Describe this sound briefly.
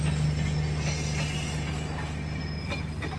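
LHB passenger coaches of an express train passing at speed: a continuous wheel rumble with sharp clickety-clack of wheels over rail joints.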